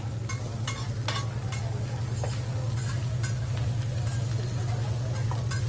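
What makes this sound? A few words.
griddle cooking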